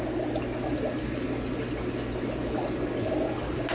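Steady running and trickling water from aquarium filtration in a room full of fish tanks, over a low steady hum of pumps. There is one brief click near the end.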